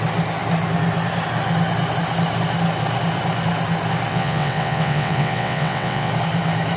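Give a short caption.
1989 Jeep Wrangler's carbureted 4.2-litre inline-six idling steadily, heard close over the open two-barrel carburetor with the air cleaner off.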